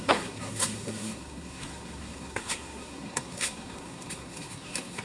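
Light clicks and taps of hands handling a motorcycle headlight shell and its wiring. The two sharpest come at the start, and lighter ticks follow every so often. Under them is a faint steady hum that drops lower about a second in.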